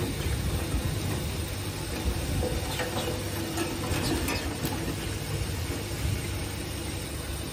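Steady running noise and hiss of automatic assembly machinery, with a few sharp clicks about two and a half and four seconds in.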